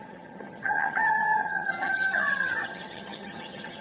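A rooster crowing once, a call of about two seconds that breaks into a few parts and trails off falling in pitch at the end.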